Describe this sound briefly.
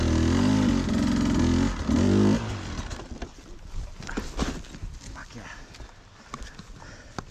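Enduro dirt bike engine being revved hard up a steep climb, its pitch rising and falling with the throttle.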